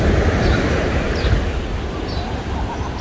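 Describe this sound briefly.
Outdoor seaside ambience: wind rumbling on the microphone over a steady wash of surf.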